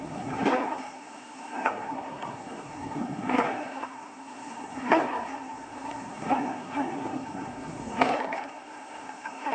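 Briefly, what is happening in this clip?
Pilot launch under way at sea: a steady engine drone.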